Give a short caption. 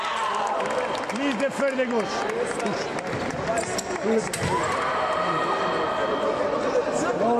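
Fencing hall sound: a steady murmur of voices, with rubber-soled shoes squeaking in short bursts on the piste and now and then a sharp knock.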